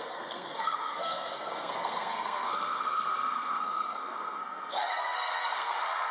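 Basketball game sounds in a reverberant gym: the ball bouncing on the court under a steady din of spectators' voices.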